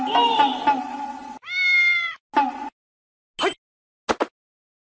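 A steady pitched sound with a quick pulsing beat fades out over the first second and a half, then a cat meows once, a single call that rises and falls. A few short sounds and a sharp click follow.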